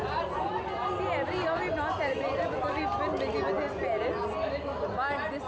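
Speech and overlapping chatter of several people in a crowded hall, with no other distinct sound.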